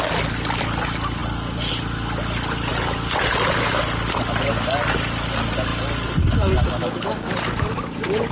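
Harvested milkfish thrashing and splashing in shallow water, in short irregular splashes, over a steady low motor hum. A heavy low thump about six and a half seconds in is the loudest sound.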